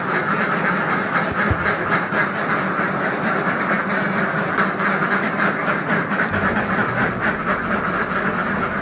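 Many ducks quacking at once: a dense, continuous chorus of rapid, overlapping calls.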